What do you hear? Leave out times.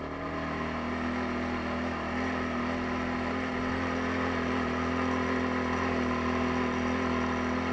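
Taotao 150cc ATV's single-cylinder four-stroke engine pulling steadily under throttle on the trail.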